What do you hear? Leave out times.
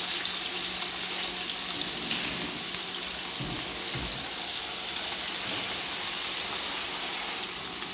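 Sliced onions frying in hot oil in a large pot.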